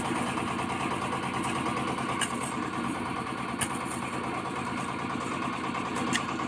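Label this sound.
engine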